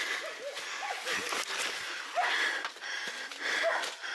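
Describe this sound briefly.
A man breathing hard and wheezing as he hurries through dense brush, with leaves and branches crackling and rustling against him and underfoot.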